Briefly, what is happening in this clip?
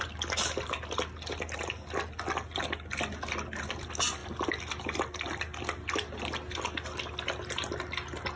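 Several Siberian Husky puppies lapping water from a metal bowl together: a fast, irregular run of wet laps and small splashes, over a steady low hum.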